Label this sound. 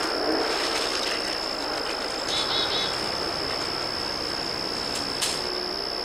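insect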